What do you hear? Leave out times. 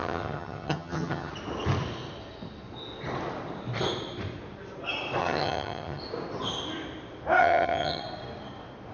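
Squash rally: a squash ball being struck by rackets and smacking off the court walls, with sharp impacts at an uneven pace, and sneakers squeaking on the hardwood court floor.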